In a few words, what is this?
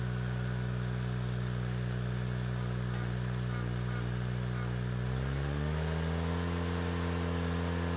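tractor engine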